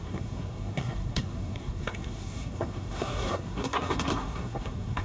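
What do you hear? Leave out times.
Fabric rustling and scraping with scattered small clicks and taps as cotton mask fabric is handled and positioned at a sewing machine, over a low steady hum.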